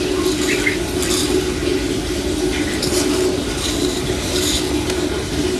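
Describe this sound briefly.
A steady low hum with two close pitches, under faint light clicks and rustles of hands shaping rice-flour dough cups and filling them with jaggery.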